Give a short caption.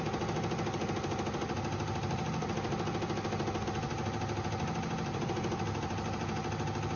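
Tajima multi-head computerized embroidery machines stitching a logo into T-shirts: a steady, loud mechanical clatter of the needle bars driving through the fabric, with several heads running at once.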